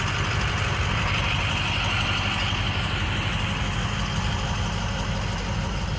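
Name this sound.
diesel engine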